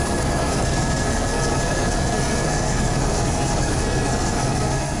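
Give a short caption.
Helicopter heard from on board: steady, loud rotor and turbine noise, with a fast low rotor beat and several steady high whines.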